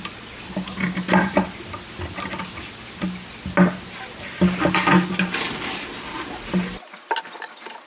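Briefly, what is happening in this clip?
Aluminium folding laptop stand being adjusted by hand, its metal arms and hinges clicking and clinking in sharp knocks.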